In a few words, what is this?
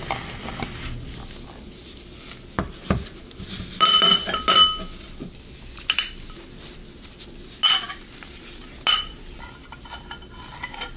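spoon and bowl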